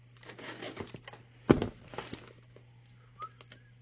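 Small cardboard box being slit open with a folding knife: scattered scraping and rustling of the blade through packing tape and cardboard, with one sharp knock a little under halfway in.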